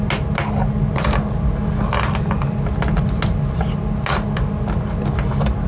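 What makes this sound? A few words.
capacitors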